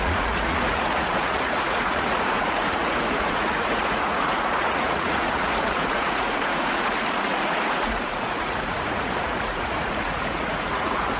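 Steady rushing noise, even and without distinct events, easing slightly about seven and a half seconds in.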